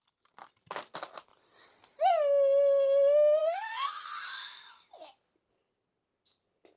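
A boy's voice letting out one long, loud, held "aaah" of about a second and a half at a steady pitch, rising at the end and breaking into a breathy, laughing trail-off. A few short breathy bursts come just before it.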